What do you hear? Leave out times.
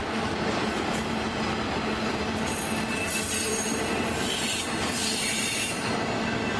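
The trailer flatcars and double-stack container cars of an intermodal freight train roll past with a loud, steady rumble of wheels on rail.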